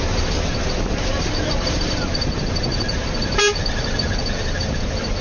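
Steady road and engine rumble heard inside a moving vehicle on a highway, with one short horn toot a little past halfway.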